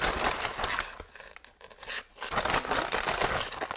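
Plastic bag of shredded sharp cheddar crinkling as it is handled and cheese is shaken out of it by hand, with a short lull about a second in before the rustling picks up again.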